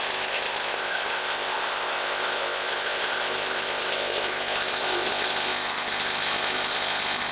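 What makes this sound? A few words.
tractor engine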